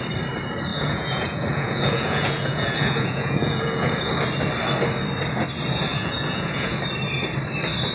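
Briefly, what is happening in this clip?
Freight wagons rolling past on a curve, their steel wheels squealing with a steady high-pitched tone over the continuous rumble of wheels on rail. The squeal comes from wheel flanges rubbing the rail through the curve.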